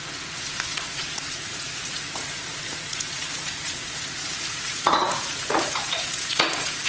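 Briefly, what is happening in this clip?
Hot oil sizzling in a frying pan as chopped carrots and green beans are tipped in and stirred with a wooden spatula: a steady hiss.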